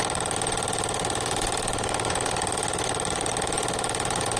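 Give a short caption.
Steady mechanical whirr of a film projector running, with constant even tones and no change throughout.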